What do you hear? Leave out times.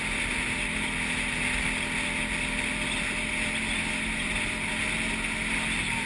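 Can-Am quad bike engine running steadily under way on a grass track, with tyre and wind hiss.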